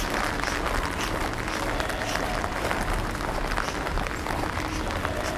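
Steady rain pattering, a dense even hiss full of small drop ticks.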